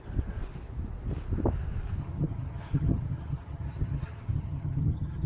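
Wind buffeting the camera microphone outdoors, an uneven low rumble, with a few soft thuds.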